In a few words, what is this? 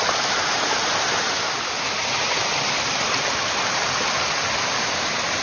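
stream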